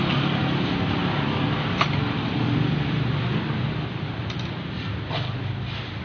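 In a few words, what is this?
vehicle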